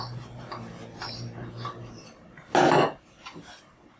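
Wooden rolling pin rolling out pita dough on a wooden board in soft, repeated strokes, then a loud knock about three seconds in as the pin is set down and the dough sheet lifted.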